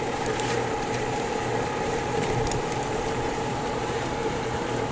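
Pot of water at a hard boil on an induction cooktop, with a steady hum underneath.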